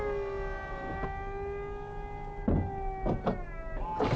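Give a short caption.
Audi RS 5 Cabriolet's power-operated fabric roof folding down.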